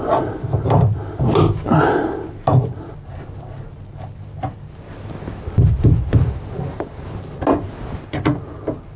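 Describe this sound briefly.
Steel wrenches clinking and scraping on the rusty steel arm bolted to a sailboat's rudder stock as gloved hands work at its fittings: scattered sharp metallic clicks and knocks with a few dull thumps.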